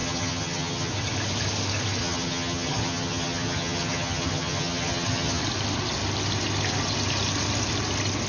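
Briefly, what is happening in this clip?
Chicken souvlaki skewers sizzling in hot oil in a grill pan, with fries frying in a pot alongside.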